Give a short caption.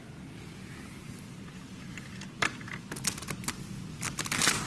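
Heavy rain falling in a storm, just after a hail shower. It starts as a steady hiss.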